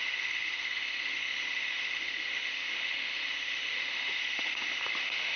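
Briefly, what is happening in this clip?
Steady background hiss with a faint high whine and a low hum.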